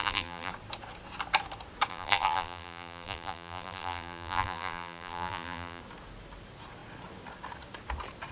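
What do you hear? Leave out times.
Light, irregular clicks and taps of hard plastic as Playmobil figures are pushed into the child seats of a plastic toy car.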